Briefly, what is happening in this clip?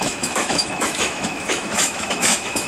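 Passenger train running through the station, its wheels clattering over rail joints and points in a rapid, uneven run of clicks over a broad rumble.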